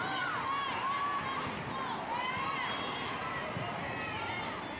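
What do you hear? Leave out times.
Busy volleyball tournament hall: sneakers squeaking on the sport court, volleyballs being struck.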